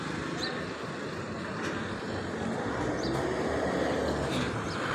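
Traffic at a busy road crossing: the engines of passing vehicles, among them an auto-rickshaw, over steady road noise.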